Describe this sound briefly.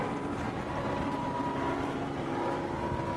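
Outboard boat motor running steadily at low speed, with wind noise on the microphone.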